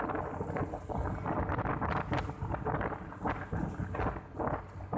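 Wind buffeting the microphone of a moving Yamaha Mio Sporty scooter, a loud uneven rushing that gusts up and down, with the scooter's engine humming steadily underneath.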